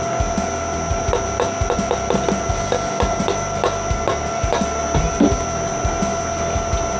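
Twin-shaft shredder running empty with a steady hum. A series of about a dozen sharp clicks comes between about one and five and a half seconds in.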